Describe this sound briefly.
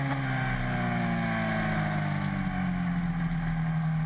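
A 1987 Ducati TT1 racing motorcycle's V-twin engine, heard onboard at racing speed. Its revs climb with quick upshifts several times.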